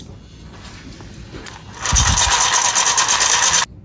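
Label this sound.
running water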